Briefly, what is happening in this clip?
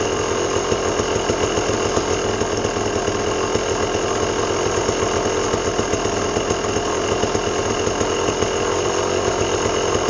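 ATV engine running at a steady speed while riding along a rough trail, heard from on board.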